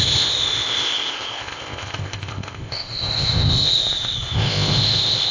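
Fireworks going off, with long falling whistles: one fading out in the first second and a half, and two more starting about three and four and a half seconds in, over crackle and a low rumble.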